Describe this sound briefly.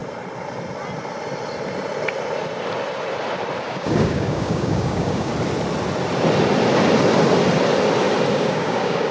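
Ocean surf breaking on the shore.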